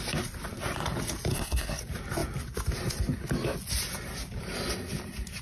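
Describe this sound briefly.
Gloved hands handling a paint pot and a folded paper towel on a cutting mat.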